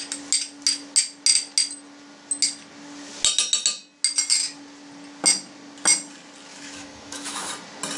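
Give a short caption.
A metal teaspoon clinks repeatedly against a small glass bowl as swollen gelatin is scraped out into hot sugar syrup. Later the spoon stirs and scrapes in a stainless steel saucepan.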